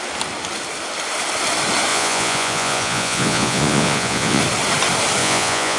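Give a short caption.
Wind buffeting the microphone over the sound of sea waves: a steady rushing noise that swells and fades several times in gusts.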